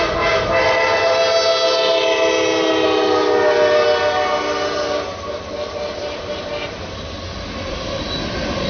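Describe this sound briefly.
Diesel freight locomotive's air horn blowing several blasts for a grade crossing, the last long blast sliding down in pitch as the locomotive passes.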